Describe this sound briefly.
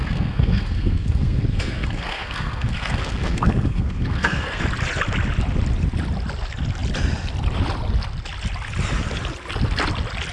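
Sea water sloshing and splashing around a camera held at the waterline in choppy sea, with wind buffeting the microphone, in uneven surges.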